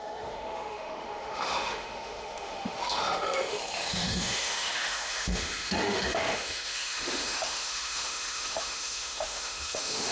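A whole roast chicken sizzling in its hot pan as it is taken out of the oven, the hiss growing louder about three and a half seconds in, with a few sharp metal clanks of the pan and oven rack around five and a half seconds in.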